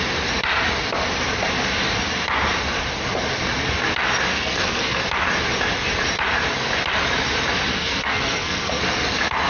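A mallet tapping a small carving chisel into a wooden plaque to cut along drawn letter outlines. The taps are sharp and come irregularly, about once a second.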